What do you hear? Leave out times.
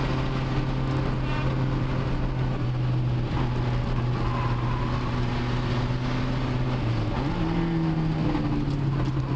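Fiat Uno Turbo i.e.'s turbocharged four-cylinder engine pulling hard, heard from inside the cabin, running at fairly steady revs.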